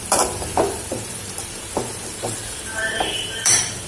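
Metal slotted spatula stirring and scraping chopped banana-flower stir-fry around a frying pan: a string of short scrapes and taps about every half second, with one louder clink of the spatula against the pan a little before the end.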